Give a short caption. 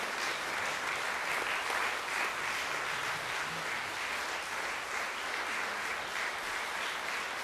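A large audience applauding.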